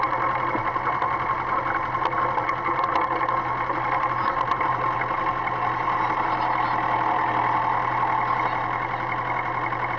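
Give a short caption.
Engine of a small Lister rail tractor running steadily as it travels along narrow-gauge track.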